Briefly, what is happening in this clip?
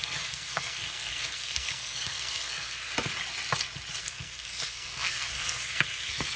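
Cubed raw chicken sizzling in hot olive oil in a frying pan.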